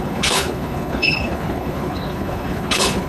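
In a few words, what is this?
camera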